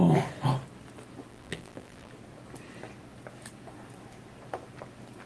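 A brief, loud, low vocal sound lasting under a second right at the start, with a shorter one just after. Then faint, scattered clicks of a toddler's fork on a plastic high-chair tray.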